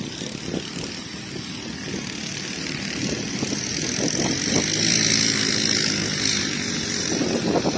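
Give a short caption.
ATV (quad bike) engines running on sand dunes, the drone rising and falling in pitch with the throttle.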